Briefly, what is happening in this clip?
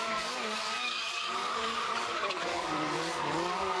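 Small Legends-style race cars spinning donuts, their engines revving up and down with wavering pitch over continuous tyre squeal.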